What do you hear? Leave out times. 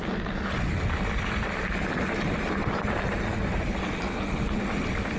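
Wind rushing over the microphone of a moving rider.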